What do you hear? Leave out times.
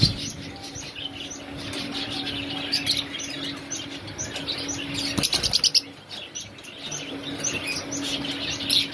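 Many lovebirds chirping and chattering in high, rapid calls.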